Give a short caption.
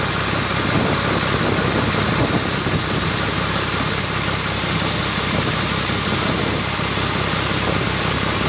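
Large 24-valve engine running steadily at an even, idle-like speed.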